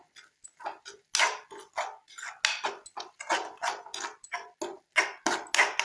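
Metal spoon scraping and clinking against a steel kadai while stirring a thick masala paste, in short irregular strokes about two or three a second.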